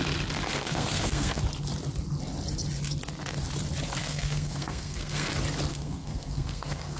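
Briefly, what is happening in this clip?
Spring onions being pulled up by hand from garden soil: faint, irregular rustling and crinkling of the stems and leaves, with roots tearing out of the earth.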